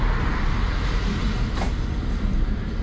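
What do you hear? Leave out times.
London double-decker bus on the move, heard from inside: a steady low rumble of engine and road.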